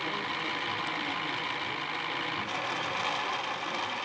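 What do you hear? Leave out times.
Small electric motor whirring steadily, as from a model railway locomotive or layout mechanism running close to the microphone.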